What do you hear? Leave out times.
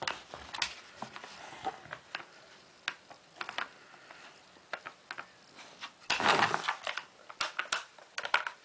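Wooden Dog Casino treat puzzle being worked by a Doberman's nose and paw: irregular clicks and knocks of its drawers and knob locks.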